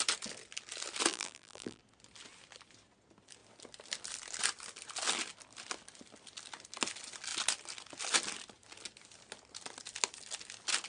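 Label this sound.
pack wrapper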